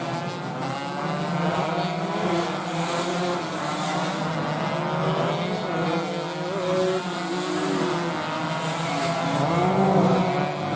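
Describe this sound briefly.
Several two-stroke 125 cc underbone racing motorcycles running hard, their overlapping engine notes rising and falling again and again as they accelerate out of and brake into the corners.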